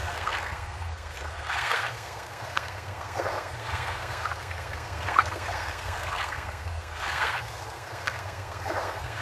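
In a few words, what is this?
ocean waves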